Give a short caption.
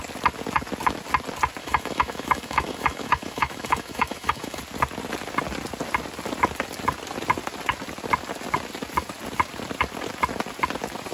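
Kitchen knife chopping shallot and garlic on a wooden cutting board.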